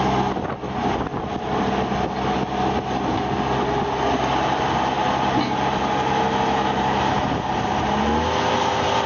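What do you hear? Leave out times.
Bobcat T300 tracked skid-steer loader's diesel engine running steadily as the machine drives and turns on gravel.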